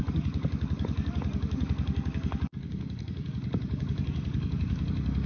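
An engine running steadily with a fast, even putter. It cuts out for an instant a little past two seconds in, then runs on slightly rougher.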